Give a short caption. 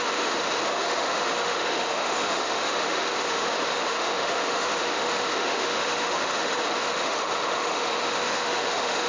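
Small engine of a walk-behind crawler pesticide sprayer running steadily while driving its spray pump.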